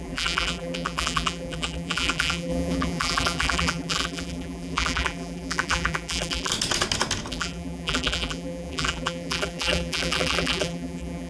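Typing on a Cosmic Byte CB-GK-18 Firefly mechanical keyboard with Outemu red linear switches: bursts of quick key clacks separated by short pauses, stopping about a second before the end.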